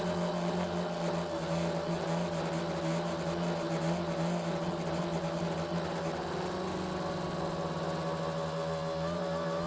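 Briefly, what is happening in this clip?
A tricopter's electric motors and propellers in flight, heard from its onboard camera: a loud, steady buzzing drone whose pitch wavers slightly as the throttle changes.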